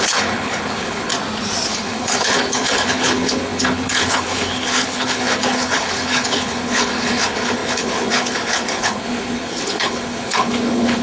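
Hand tool winding bolts into an alternator's casing: irregular light metal clicks and ticks, with a few sharper clicks.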